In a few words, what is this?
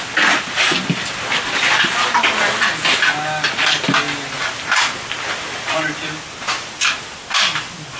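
rifle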